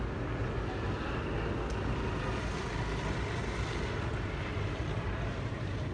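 Steady outdoor city background noise, mostly distant traffic, slightly louder in the middle.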